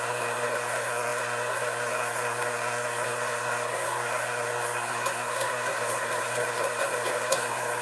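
Electric meat grinder running with a steady hum as pork is pushed through it and ground.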